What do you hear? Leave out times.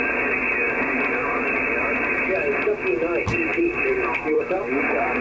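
Single-sideband shortwave receiver audio on the 20-metre band, from an SDRplay RSP1 running HDSDR: steady band-noise hiss held inside a narrow receiver passband of about 2.7 kHz.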